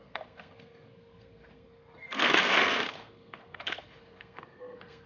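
A plastic socket-set case being set down and slid across a concrete floor, the metal sockets inside rattling for just under a second about halfway through, followed by a few light clicks.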